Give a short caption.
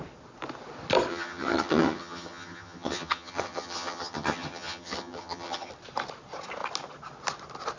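Hands unpacking a boxed wrench multi-tool: irregular clicks, rustles and small knocks from the box, its packaging and the tool.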